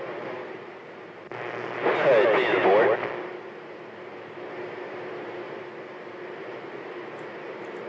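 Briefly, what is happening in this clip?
CB radio receiver giving off steady static hiss with a faint hum.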